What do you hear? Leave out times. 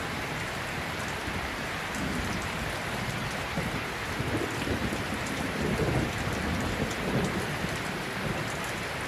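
Steady rain with low thunder rumbling in several slow swells.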